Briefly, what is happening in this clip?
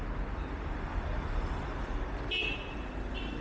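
Road traffic on a wide city street: a steady rumble of cars driving past, swelling as vehicles pass.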